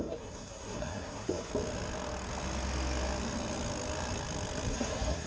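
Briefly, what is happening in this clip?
Road traffic driving past: car and SUV engines and tyres on asphalt.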